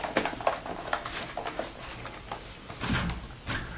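Light plastic clicks and handling noise from a Dell Latitude D620 laptop as its battery is seated and the laptop is picked up and turned over. A few small, scattered clicks are followed by a louder stretch of handling about three seconds in.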